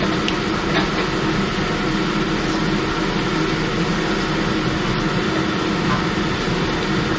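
Steady low mechanical hum with a faint hiss, with a couple of faint ticks about half a second in.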